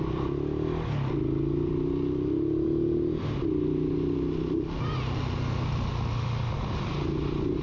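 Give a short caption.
Honda TMX 155's single-cylinder four-stroke engine running under way through a Takasago stock-type muffler, its note rising and falling with throttle and gear changes.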